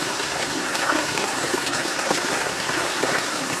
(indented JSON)
{
  "title": "Cascade trail creek, Oakland, Ca, lake Chabot - Cascade trail creek",
  "date": "2011-05-05 14:20:00",
  "description": "cascade trail creek, spring 2011",
  "latitude": "37.74",
  "longitude": "-122.11",
  "altitude": "104",
  "timezone": "America/Los_Angeles"
}